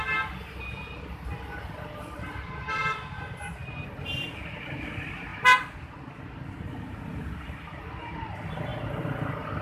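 Congested city traffic with a steady low engine rumble from idling and creeping vehicles, punctuated by several short horn toots. The loudest is one brief, sharp horn blast a little past halfway through.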